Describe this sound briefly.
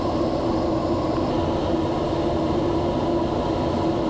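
Steady drone inside the cockpit of a NASA ER-2 high-altitude jet in cruise, from its single turbofan engine and the airflow.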